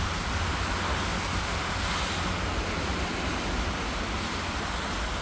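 Steady rushing noise of a landing Airbus A340's jet engines heard from afar as it rolls out on a wet runway, over a low rumble of wind on the microphone.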